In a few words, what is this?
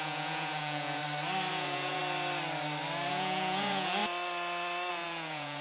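chainsaw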